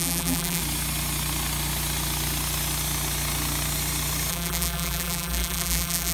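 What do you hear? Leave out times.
Woodmizer LT15 sawmill's engine running at a steady speed.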